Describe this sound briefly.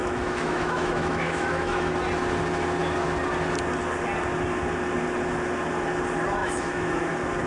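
Steady mechanical hum of a gondola terminal's drive machinery running continuously, a constant drone with a few fixed tones that does not change through the shot.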